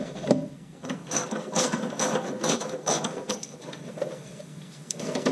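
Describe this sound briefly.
Hand tools and plastic and rubber intake parts clicking, rattling and rubbing as the stock air intake is taken off a Nissan 240SX, in a string of short cuts with abrupt changes in sound.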